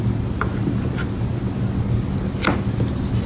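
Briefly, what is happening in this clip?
Mostly quiet.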